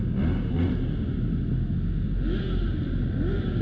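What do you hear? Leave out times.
Motorcycle engines running under way, their pitch rising and falling again and again as they rev up and ease off, over a steady low rumble.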